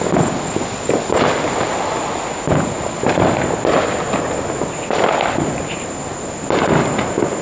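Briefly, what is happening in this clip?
Fireworks exploding.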